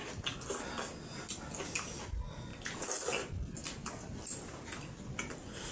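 Eating sounds: fingers mixing pakhala, rice soaked in water, in a steel bowl, with faint light clicks and small wet noises and one louder sound about two and a half seconds in.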